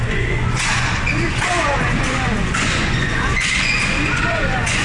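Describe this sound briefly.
Badminton rally.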